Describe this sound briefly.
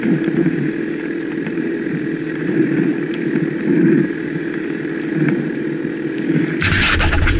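Ski-doo snowmobile engine running steadily while riding along a trail, heard from the rider's seat.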